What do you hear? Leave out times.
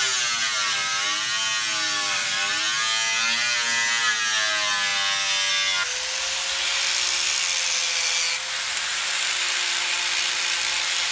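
Corded angle grinder with a cutoff disc cutting through a car's steel front fender, a loud grinding hiss over the motor's whine.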